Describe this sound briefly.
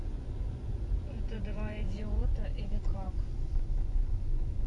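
Steady low rumble of a car on the move.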